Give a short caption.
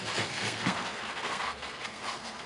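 Paper towel rubbing and rustling as it is scrubbed around inside a plastic motorcycle brake fluid reservoir, in quick repeated strokes.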